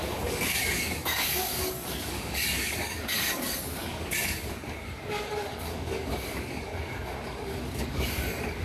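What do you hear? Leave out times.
Steel wheels of a Canadian Pacific grain train's covered hopper cars rolling past on the rails.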